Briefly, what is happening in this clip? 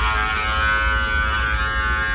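Electric dog grooming clippers fitted with a #15 blade running steadily while shaving a puppy's lower jaw and throat against the grain: an even buzz that holds one pitch.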